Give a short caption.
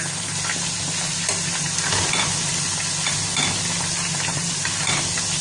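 Potato chunks frying in oil in a pan, a steady sizzle, with scattered clicks and scrapes of a slotted metal spatula turning them.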